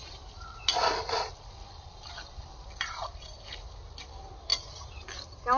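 Metal slotted skimmer spoon scraping and clicking against a steel kadai while stirring crabs frying in oil: one longer scrape about half a second in, then a few single clicks. Near the end comes a short call with a falling pitch.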